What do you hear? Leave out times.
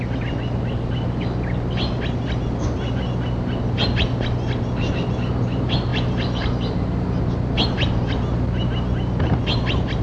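Birds giving short, sharp calls in quick series, again and again, over a steady low hum.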